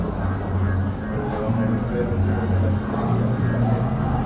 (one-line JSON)
{"title": "San Jacinto de Buena Fe, Ecuador - Talking with friends: At night on the roof.", "date": "2016-03-01 21:00:00", "description": "Having some beers with friends, you can hear the night ambiance and mood of the typical ecuadorian coast town.", "latitude": "-0.89", "longitude": "-79.49", "altitude": "104", "timezone": "America/Guayaquil"}